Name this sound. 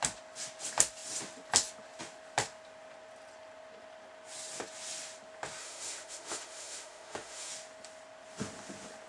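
man's voice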